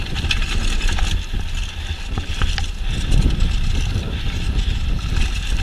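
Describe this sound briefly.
Mountain bike riding fast down a dirt trail: tyres rolling on packed dirt under a steady deep wind rumble, with frequent clicks and knocks as the bike rattles over bumps.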